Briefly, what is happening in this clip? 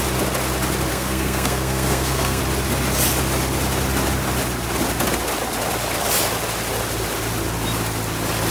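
A coaching launch's outboard motor runs steadily under a hiss of water and wind.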